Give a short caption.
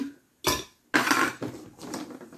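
Plastic glow sticks dropped into a glass blender jar, clattering and rattling against the glass.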